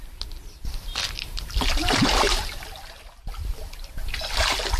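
A hooked fish thrashing at the surface, splashing and sloshing the water in two bursts: one about a second in, the other past four seconds.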